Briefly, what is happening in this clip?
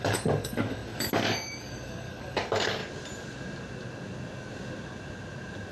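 Metal parts of a starter motor clinking and knocking together as it is handled and taken apart.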